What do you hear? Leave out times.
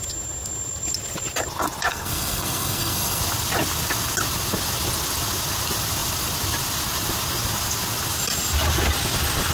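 Samosas deep-frying in hot oil in a metal kadai.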